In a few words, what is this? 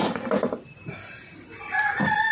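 rooster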